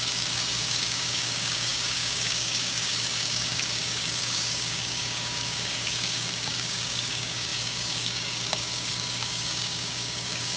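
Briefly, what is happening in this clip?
Chicken pieces frying in lard heated to 350 °F in a cast iron skillet: a steady sizzle.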